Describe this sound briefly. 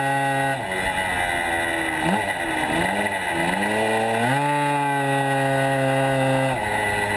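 Small racing engine heard from on board, loud and close.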